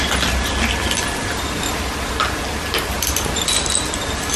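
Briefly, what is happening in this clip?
Cats crunching dry cat treats from small plates: faint, scattered clicks and ticks.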